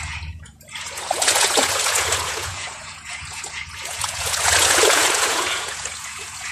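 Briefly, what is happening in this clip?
Small sea waves washing and trickling over shoreline rocks, the wash swelling and fading as each wave comes in.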